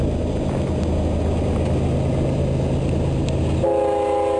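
A steady low rumble, then near the end a railroad locomotive's air horn starts sounding a held chord of several notes as the train approaches the grade crossing.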